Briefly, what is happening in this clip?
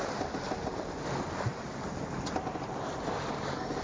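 Wind buffeting the microphone and sea water rushing along the hull of a sailing yacht under way, a steady loud rush with a low hum beneath it.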